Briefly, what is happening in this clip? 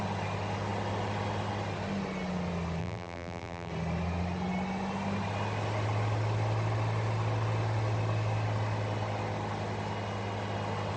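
Freshly rebuilt Ford 300 cubic-inch (4.9 L) inline-six engine running.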